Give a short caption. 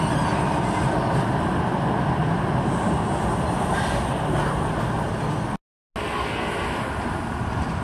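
ČKD Tatra trams running on street track, a steady rumble of wheels and motors.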